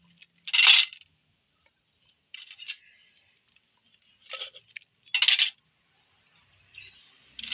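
A kitchen knife slicing a lime over a clay mortar, the cut pieces dropping in: about five short clinks, the loudest about half a second in.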